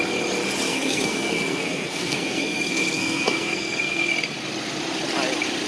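City street traffic: vehicle engines running in a steady wash of noise, with a steady high-pitched tone that stops about four seconds in.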